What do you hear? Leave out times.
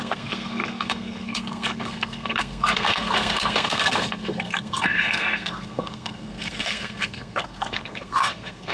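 Close-up mouth sounds of eating a breakfast chicken sandwich and hot Cheetos: wet chewing and smacking with bits of crunching.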